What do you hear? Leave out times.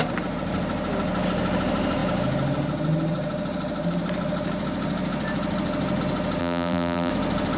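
Aston Martin One-77's 7.3-litre V12 idling steadily.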